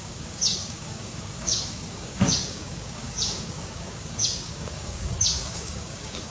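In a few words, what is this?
bird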